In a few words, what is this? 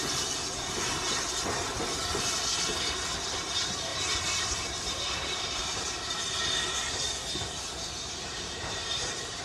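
steam locomotive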